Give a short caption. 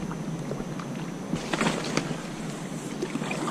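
Kayak being paddled.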